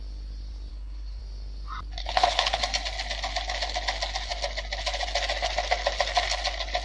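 Plastic jar of crispy fried shallots being shaken, the dry flakes rattling rapidly against the plastic, starting about one and a half seconds in. A low steady hum runs underneath.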